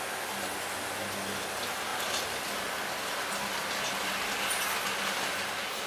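H0-scale model freight train of Märklin/Trix Wascosa tank wagons rolling along the track. There is a steady rolling hiss with a faint motor hum and a few light clicks of wheels over rail joints.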